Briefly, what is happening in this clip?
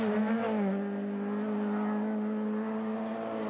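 Rally car passing at speed on a snow stage: the engine's pitch wavers through the corner with a loud rush of noise.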